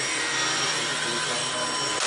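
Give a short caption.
Electric motor and propeller of a small indoor RC plane whining steadily in flight.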